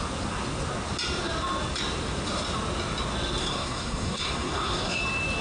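Metal kitchen tongs clicking against the metal air fryer basket a few times, in short sharp clicks about a second apart, while the food in it is turned.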